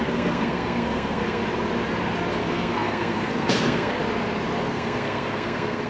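Steady mechanical drone with a low hum, the sound of running machinery, with a single sharp knock about three and a half seconds in.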